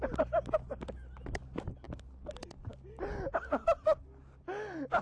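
Boys laughing breathlessly and gasping in short bouts, with sharp knocks and clicks from handling the camera. A low steady hum underneath fades out about two and a half seconds in.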